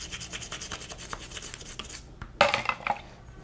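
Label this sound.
toothbrush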